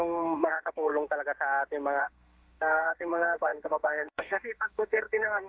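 Speech: a person talking, with a short pause about two and a half seconds in.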